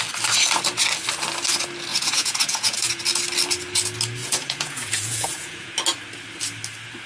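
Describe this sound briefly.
Paper and card handled on a wooden tabletop: soft rustling and crinkling with many light, sharp ticks and taps as sheets are pressed down, lifted and moved.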